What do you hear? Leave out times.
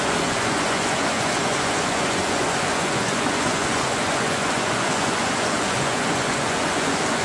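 Shallow mountain stream rushing steadily over rocks and a low weir.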